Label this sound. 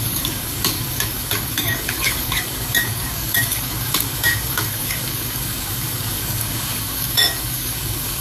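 spoon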